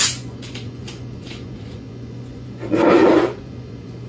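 A plastic cola bottle's screw cap is twisted off with a short hiss of escaping carbonation, followed by a few faint clicks. About three seconds in comes a louder half-second gush as the cola starts pouring into a ceramic mug.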